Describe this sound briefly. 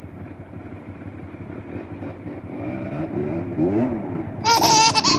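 Dirt bike engine running steadily.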